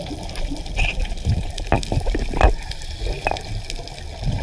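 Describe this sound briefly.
Underwater sound picked up by a diver's camera.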